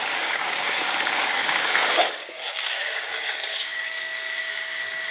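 Rule-Mate automatic bilge pump running submerged in water, its motor whirring and the water churning and splashing: its internal water-sensing switch has triggered it. Nearly two and a half seconds in, the splashing stops and a steadier, thinner motor whine carries on as the pump runs out of the water.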